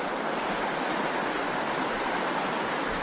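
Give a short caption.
Steady rush of flowing river water.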